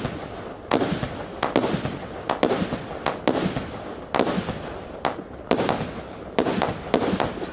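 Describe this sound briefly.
Hallmark Fireworks 'Annual Gala' 224-shot compound firework cake firing a continuous barrage.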